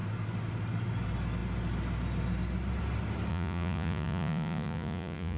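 Duramax 6.6-litre V8 turbodiesel running, heard from inside the cab, its note shifting and rising a little about four seconds in as it takes light throttle. Under slight acceleration this engine is said to have a tick, possibly just a noisy injector.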